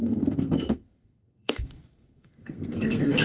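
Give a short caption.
Bottles and other filled containers dropped from a height onto pavement, breaking and bursting one after another.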